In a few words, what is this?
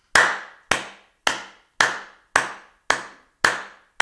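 knocking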